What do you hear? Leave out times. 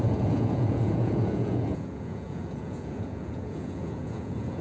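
Two Indian Railways diesel locomotives coupled together passing close by, their engines running loud and steady as they pull the train out.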